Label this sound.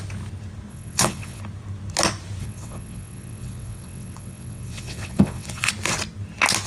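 slime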